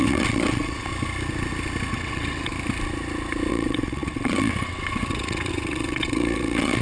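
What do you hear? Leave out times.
Suzuki quad bike's engine revving up and down over and over as the throttle opens and closes on a rutted dirt trail. Now and then the machine knocks over bumps.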